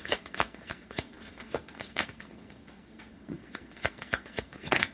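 Deck of cards being shuffled by hand: a faint, irregular run of soft card slaps and flicks, with a louder snap near the end.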